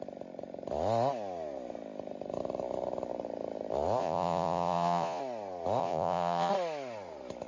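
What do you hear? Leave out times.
Two-stroke chainsaw cutting into a standing tree: the engine runs at full throttle in the cut, its pitch dipping and recovering under load, and drops back to idle between cuts several times.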